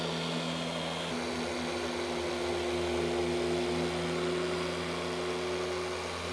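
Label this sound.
polisher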